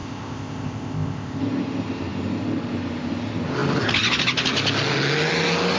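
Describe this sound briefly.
Drag race car engine running at the strip.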